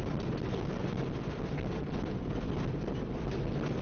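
Old Ford Escort van driving hard over a rough dirt track, heard from inside the cab: a steady engine and road rumble with frequent knocks and rattles from the body jolting over the bumps.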